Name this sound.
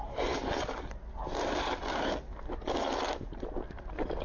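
noodle slurping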